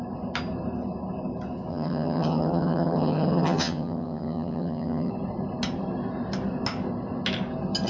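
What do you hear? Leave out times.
Hand hammer striking red-hot thin sheet steel on an anvil.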